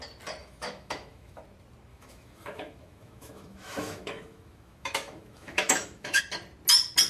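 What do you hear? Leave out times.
Irregular metal clanks, knocks and rattles from the fittings and worktable of a 1954 Shopsmith Mark V being loosened, shifted and tilted upright by hand while it is set up as a drill press.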